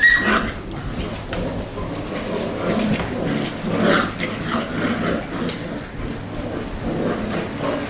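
Six-week-old mini goldendoodle puppies wrestling together, with one sharp yip about a third of a second in, then scuffling and small puppy whimpers.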